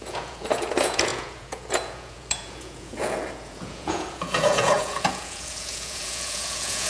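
A metal spoon stirring and scraping in a stainless steel sauté pan in several separate strokes, then, from about five seconds in, a steady sizzle as the date and fig compote (dates, ginger, fig jelly and honey in butter) heats up in the pan.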